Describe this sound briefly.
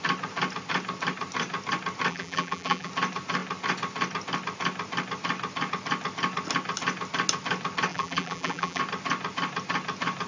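Homemade horizontal Stirling engine built from aluminum drink cans.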